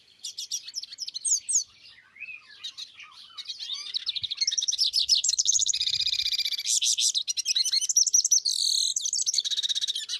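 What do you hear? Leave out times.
Caged male hooded siskin (cabecita negra) and a mulo, a canary hybrid, singing against each other in long runs of fast, high twittering.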